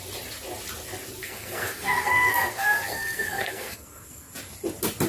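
A rooster crowing once, a single drawn-out call of about two seconds starting about two seconds in, followed by a few sharp knocks near the end.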